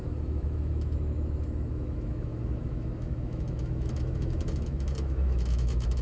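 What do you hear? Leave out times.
Caterpillar-engined Denning Phoenix low-floor bus heard from the passenger cabin while under way, its engine droning low and rising and easing off in turns as the bus accelerates and slows in traffic.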